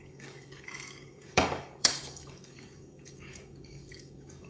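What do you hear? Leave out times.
Close-up eating sounds of spicy instant noodles: chewing, with scattered sharp clicks of the fork against the plastic bowl.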